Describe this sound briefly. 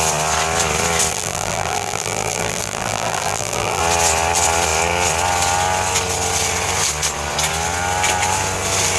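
Backpack brush cutter engine running hard while its blade cuts through ferns and brush, the engine note rising and dipping continually as it takes and sheds load.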